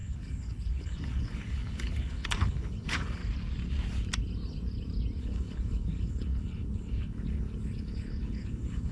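Steady low rumble of outdoor background noise, with a few short, sharp clicks between about two and a half and four seconds in.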